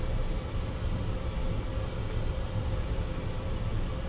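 Steady cockpit noise of a Dassault Falcon 7X business jet on short final: a low rumble of airflow and engines with a faint steady hum above it.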